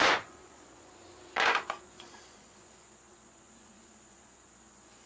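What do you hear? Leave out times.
A mallet striking a carving gouge, driving it into Alaskan yellow cedar.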